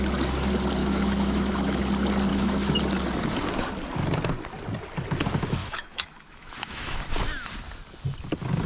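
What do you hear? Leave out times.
Electric kayak motor humming steadily.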